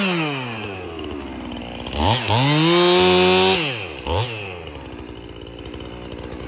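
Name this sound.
chainsaw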